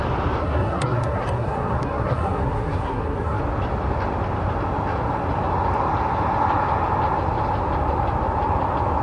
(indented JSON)
{
  "title": "Hi-Crush Proppant Frac Sand mine, Wyeville, WI, USA - Hi-Crush Frac Sand extraction and loading",
  "date": "2013-05-05 16:30:00",
  "description": "Wisconsin has the most suitable sand in the country for the oil frac boom. Billions of pounds of this sand is being sent to wells in PA. Displacing land from one part of the country for profit in another part.",
  "latitude": "44.04",
  "longitude": "-90.41",
  "altitude": "279",
  "timezone": "America/Chicago"
}